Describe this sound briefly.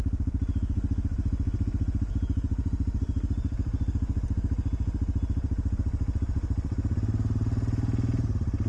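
Dirt bike engine running steadily at low revs.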